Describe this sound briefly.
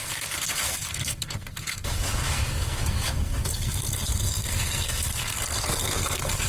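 Water poured into an enamel bowl, with scattered knocks and clatter from handling things on a wooden table.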